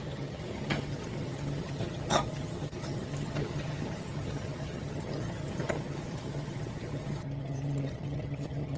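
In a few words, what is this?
frying, stirring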